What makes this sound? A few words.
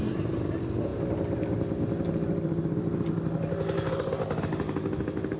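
motorcycle engine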